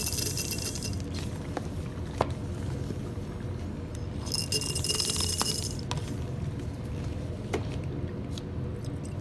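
Acetone squirted from a squeeze wash bottle into a small glass vial in two hissing spurts, each about a second and a half, one at the start and one about four and a half seconds in. A few light glass clicks between them.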